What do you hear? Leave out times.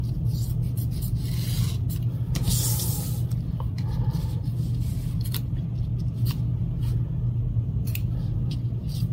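Small scissors snipping and trimming stabilizer backing away from a zipper in an embroidery hoop: scattered short snips and crisp rustles of the backing, over a steady low hum.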